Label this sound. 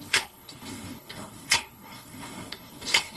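carburettor throttle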